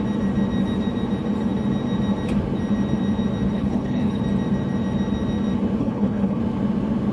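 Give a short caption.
Trenitalia Hitachi Rock double-deck electric train standing at the platform, its onboard equipment giving a loud steady hum.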